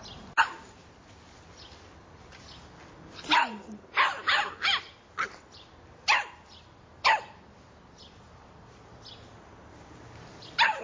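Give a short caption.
Boston Terrier puppy barking loudly at a soccer ball in short sharp barks.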